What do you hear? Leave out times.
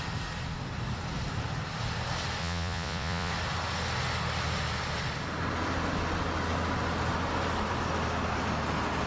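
Large Fendt tractors' six-cylinder diesel engines running steadily under load while pulling scraper levellers through loose ploughed soil.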